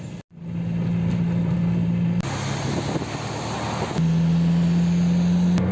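Steady engine and road drone from inside a moving car, in several short clips cut together. About two and a half seconds in comes a short stretch of broader traffic noise from a multi-lane highway seen from above.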